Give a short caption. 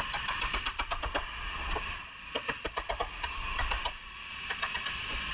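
A steel hammer rapidly tapping a chisel driven between an old car rocker panel and the body's spot-welded flange, metal on metal.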